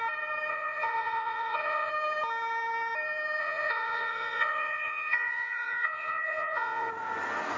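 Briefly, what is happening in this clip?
German police two-tone sirens.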